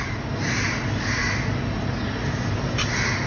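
A bird cawing: three calls about half a second apart, then another near the end, over a steady low hum.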